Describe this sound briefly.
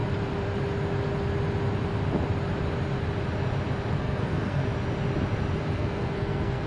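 Airbus A319 flight-deck noise in flight on approach: a steady rush of airflow and engine and air-conditioning noise, with a faint steady hum running through most of it.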